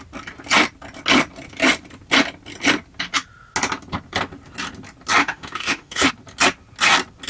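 A small ratcheting hand driver clicking back and forth as it backs out the 8 mm headlight-ring screws on a motorcycle. It makes short rasping strokes about three a second, with a brief pause a little after three seconds in.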